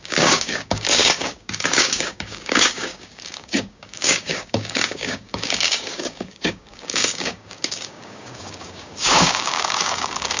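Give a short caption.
Hands pressing and squeezing slime, with many sticky pops and crackles as trapped air pops out.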